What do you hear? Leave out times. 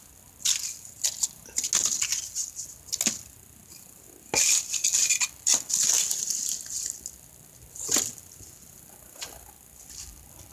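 Irregular scrapes and rustles with a few sharp clicks, from dry firewood and kindling being handled at a wood-fired clay stove.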